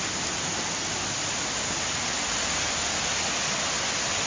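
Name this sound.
running water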